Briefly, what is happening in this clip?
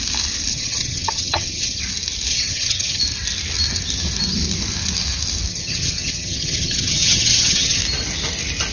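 Food sizzling as it fries in a pan over a small twig stove, a steady hiss with a few knocks and taps.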